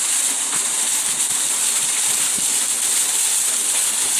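A stream of water pouring from a pipe into the water of a well, splashing steadily.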